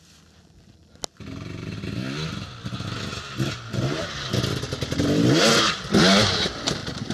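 Enduro dirt bike engine revving up and down in repeated bursts, starting about a second in after a single sharp click and growing louder toward the end.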